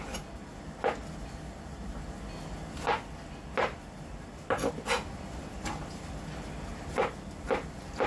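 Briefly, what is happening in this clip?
Kitchen knife slicing soft, peeled tomatoes on a cutting board: a sharp knock each time the blade goes through and strikes the board.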